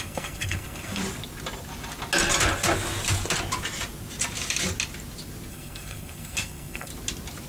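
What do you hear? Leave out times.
Irregular clicks and light knocks of plastic and metal parts being handled inside a Philips DCC900 cassette deck as it is taken apart by hand. The clicks come in busier flurries at times.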